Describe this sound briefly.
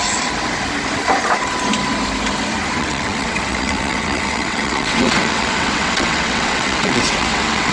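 Canon imagePROGRAF TM-5200/TM-5300 large-format printer running as it prints a nozzle check pattern, a steady mechanical hum with a faint constant whine.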